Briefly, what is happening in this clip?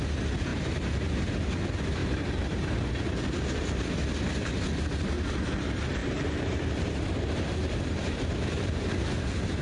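Freight cars rolling past: a steady rumble of steel wheels on rail as a long string of boxcars and covered hoppers goes by.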